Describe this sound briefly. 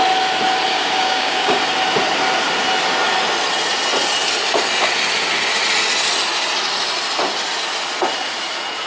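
Electric train running along the track: a steady rumble with a thin steady whine above it and a handful of sharp clicks from the wheels.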